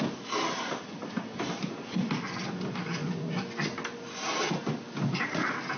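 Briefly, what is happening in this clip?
A person and a cat play-fighting on the floor: scuffles, pats and knocks, with several short growl-like animal noises.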